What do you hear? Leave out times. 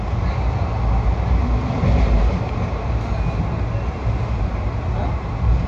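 Passenger train running steadily at speed, a continuous low rumble of wheels on rails heard from inside the coach.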